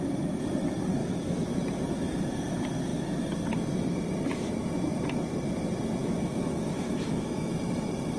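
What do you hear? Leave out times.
A steady low roar runs under everything, with a few faint clinks of a glass bottle against the metal pan.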